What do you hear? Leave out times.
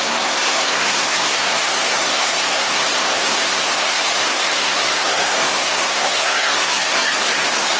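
Whitewater rushing steadily through the rapids channel of a river rapids water ride, a dense unbroken churning of water.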